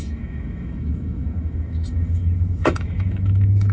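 Glass nail polish bottles being handled: a few light clicks and one sharp click about three seconds in, over a steady low hum.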